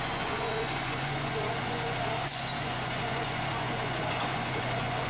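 Fire engine's diesel engine idling steadily, loud and close. About halfway through there is a brief sharp hiss of air from the air brakes.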